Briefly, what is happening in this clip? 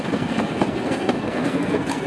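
Coaches of a steam-hauled passenger train rolling past close by, their wheels clattering steadily over the rail joints.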